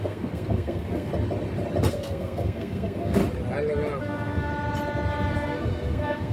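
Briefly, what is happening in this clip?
A moving Indian passenger train, heard from beside an open coach door: its wheels clatter and rumble steadily over the rails and points.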